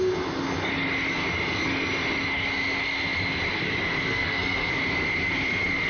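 Harsh noise: a loud, dense, unbroken wash with a steady high whine held over it and a lower hum beneath, with no distinct glass-smashing hits standing out.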